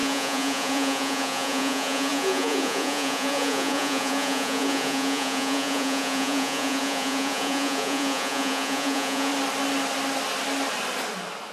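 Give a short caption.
Countertop blender running, blending a watery fruit smoothie of persimmon, banana and dates.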